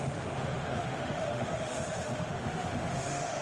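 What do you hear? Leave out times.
Football stadium crowd: a steady din of many voices from the stands, with no single sound standing out.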